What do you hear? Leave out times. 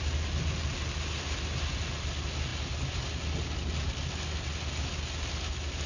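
Steady road and engine rumble heard inside a moving car's cabin, with heavy rain hitting the windshield and tyres hissing on the flooded, wet freeway.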